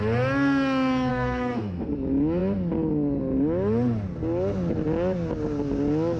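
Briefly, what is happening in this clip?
Two-stroke Arctic Cat mountain snowmobile engine being ridden through deep powder, its pitch rising and falling over and over as the throttle is worked.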